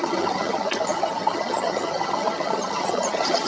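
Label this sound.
ambient noise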